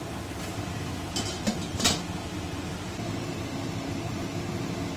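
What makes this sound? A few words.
wok stirring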